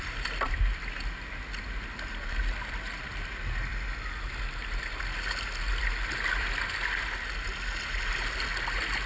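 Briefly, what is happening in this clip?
Steady rush and splash of river water around a small paddled boat, with a low rumble underneath.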